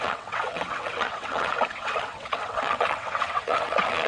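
Shallow muddy pond water sloshing and splashing in small irregular dabs as hands grope about inside bamboo cone fish traps pressed into the water.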